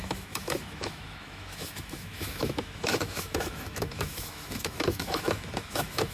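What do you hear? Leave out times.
Plastic clicks, knocks and scraping as the old cabin air filter is worked loose and slid out of its plastic housing in a Kia Optima, with a few sharper knocks.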